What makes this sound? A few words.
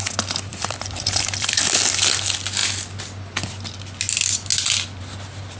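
shrink wrap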